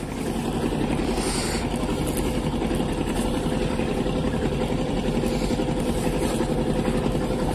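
An engine running steadily at an even pitch, a low hum with a fast, even flutter.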